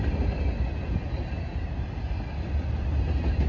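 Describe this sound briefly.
A train rolling past on the tracks, its wheels rumbling and clacking over the rail with faint high-pitched squealing.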